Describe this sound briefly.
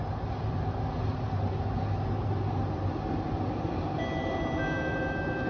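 Interior running noise of a Kawasaki & CRRC Sifang CT251 metro train in motion: a steady rumble and hiss.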